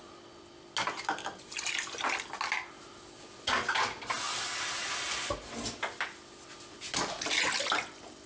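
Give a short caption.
Water poured from a cup into a stainless steel pot of sugar, in three separate pours, with sharp clinks of the cup against the pot between them.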